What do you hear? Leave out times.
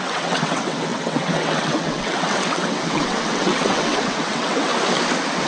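Water rushing steadily over the rocks of a shallow creek rapid.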